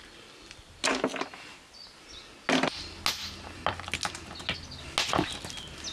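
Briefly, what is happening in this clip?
Hand tool striking over and over.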